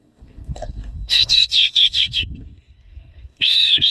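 High whistled calls: a quick run of about six short, hooked chirps, then three longer arched whistles near the end.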